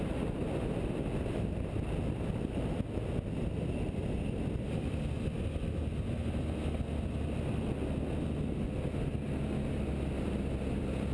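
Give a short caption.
BMW F650GS motorcycle engine running under way on a mountain road, heard from the bike itself with heavy wind rush over the microphone.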